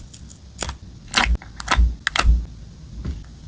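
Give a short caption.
Paper cut-outs and stickers being handled on a journal page with metal tweezers, making irregular crinkles, small taps and scraping rustles.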